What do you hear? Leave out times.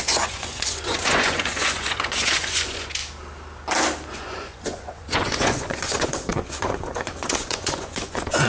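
Brown masking paper crinkling and rustling in irregular crackles as it is handled, folded and pressed against the car body.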